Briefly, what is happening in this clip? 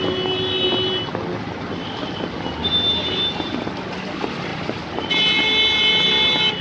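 Vehicle horns honking in stalled traffic.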